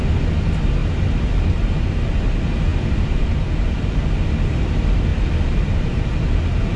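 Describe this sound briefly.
Steady cabin noise on an Airbus A320 flight deck: a constant low rumble with a few faint steady tones above it, unchanging throughout.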